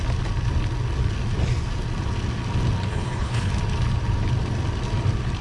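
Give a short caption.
Steady low rumble of wind and road noise from a camera riding on a moving bicycle.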